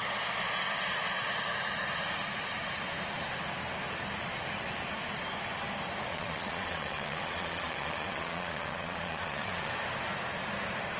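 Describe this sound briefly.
Boeing 767's jet engines running loud.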